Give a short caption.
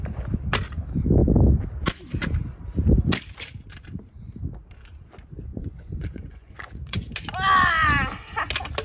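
Sharp, irregular cracks and knocks of a hand tool striking and prying at hard plastic and metal parts.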